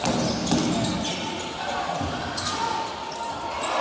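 Basketball being dribbled on a hardwood court: a few sharp bounces over the steady noise of a sports hall.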